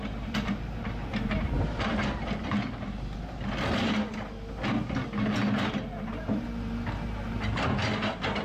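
Backhoe engine running steadily, with repeated knocks and clanks over it.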